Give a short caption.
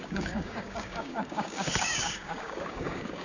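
Fly line zipping through the rod guides and the angler's fingers while playing a large rainbow trout on a fly rod.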